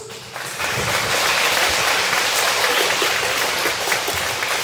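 A large crowd of schoolchildren and adults applauding, a dense steady patter of clapping that swells up about a second in and holds.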